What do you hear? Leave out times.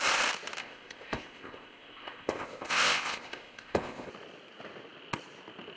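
Starget Brave Warrior A5279, a 16-shot consumer fireworks cake, firing shot after shot.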